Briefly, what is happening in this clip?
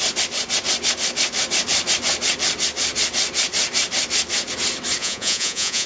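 Sandpaper rubbed by hand over the rusted sheet-metal top of an electrical box in rapid back-and-forth strokes, with a few short pauses. It is scuffing off rust to prepare the surface for bonding.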